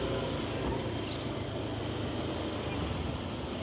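Motor scooter engine running steadily while riding, a low even hum under road and wind noise.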